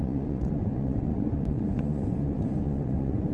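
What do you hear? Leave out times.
Steady cabin noise inside an Airbus A321 on final approach to land: the engines and rushing air make an even low rumble that does not change.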